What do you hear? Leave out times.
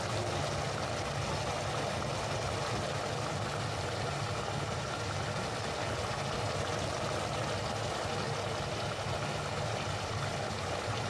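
Chicken and grated tomato frying in oil in a cooking pot: a steady sizzle.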